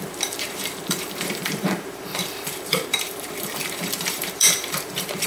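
A wire whisk beats a thick flour-and-water batter in a glass bowl. The wires scrape and tick against the glass in a quick, uneven run, with one louder clink about three-quarters of the way through.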